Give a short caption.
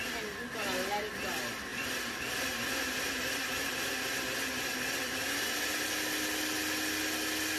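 Countertop blender running steadily, grinding granulated sugar into powdered sugar.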